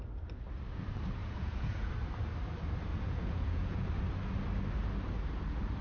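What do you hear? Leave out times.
Steady low rumble of wind on the microphone mixed with street noise.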